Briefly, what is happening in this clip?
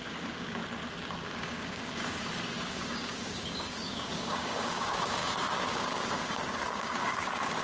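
A Renault Clio hatchback driving slowly on a gravel drive, its engine running steadily.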